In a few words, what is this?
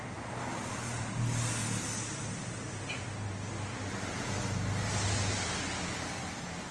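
traffic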